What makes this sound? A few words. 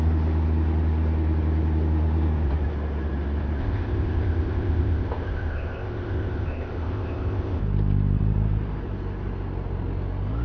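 motorcycle engine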